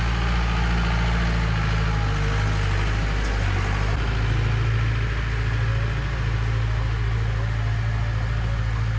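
Jeep engine idling, an even deep drone that holds steady throughout.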